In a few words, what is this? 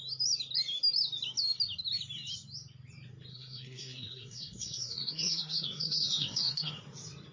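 warbler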